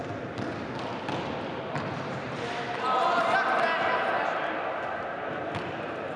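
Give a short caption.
Basketball bouncing on a gym court during play, with scattered sneaker squeaks and players and spectators calling out, echoing in a large hall.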